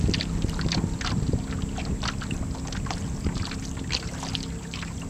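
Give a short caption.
Water slapping and splashing against the hull of a small sailboat under way, in many short irregular strokes.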